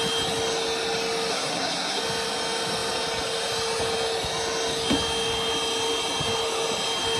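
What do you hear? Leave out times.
Cordless stick vacuum cleaner running steadily with a high whine, sucking at the car's interior, with a few knocks of the nozzle against the trim.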